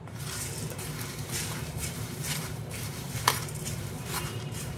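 Puffed rice rustling as a hand tosses it with chopped vegetables and spices in a stainless steel bowl: a steady dry rustle of light grains, with one sharper click about three and a half seconds in.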